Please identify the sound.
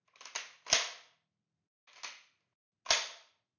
Shotgun Rifle Magazine Clip Movement
Auto, Automatic, Clip, Explosion, Gunshot, Magazine, Movement, Pistol, Rifle, Shotgun, army, gun, military, shoot, shot, war, warfare, weapon